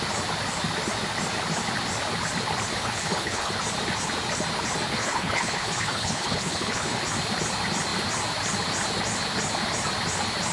頂草楠, 種瓜坑溪, Puli Township - The upper reaches of the river
Cicadas called, Stream sound, Frogs called, The upper reaches of the river, Bird sounds
Zoom H2n MS+XY